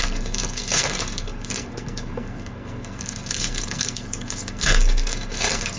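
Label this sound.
card pack wrapper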